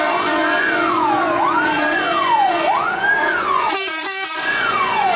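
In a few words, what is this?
siren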